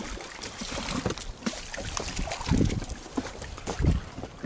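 A hooked river fish thrashing and splashing at the surface beside an inflatable boat, water sloshing irregularly, with two heavier low thumps about three and four seconds in.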